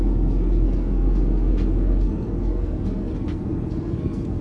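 Steady low rumble inside a car's cabin, typical of the engine idling. A little over two seconds in, the deepest part of the rumble drops away and it gets a little quieter. A few faint clicks sound over it.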